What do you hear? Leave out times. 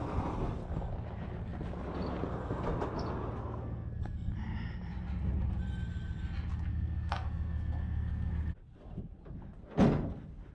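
A large wooden sliding barn door rolling open along its track.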